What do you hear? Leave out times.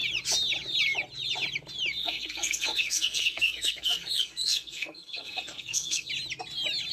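Chicks peeping in a steady stream of quick, high, falling chirps.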